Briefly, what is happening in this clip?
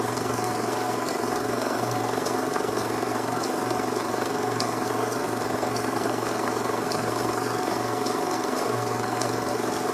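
16 mm film projector running.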